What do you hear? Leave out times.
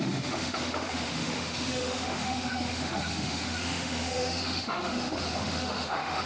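Heavy vehicle engine running steadily with a constant low hum.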